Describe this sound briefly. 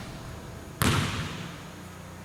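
Basketball bouncing on a hardwood gym floor.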